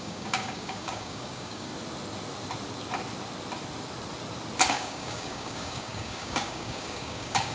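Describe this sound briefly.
Scattered light clicks and taps from handling a Simplex horn strobe and its wiring.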